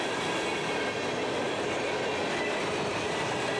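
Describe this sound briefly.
Empty covered hopper cars of a freight train rolling past: a loud, steady rumble and clatter of steel wheels on rail.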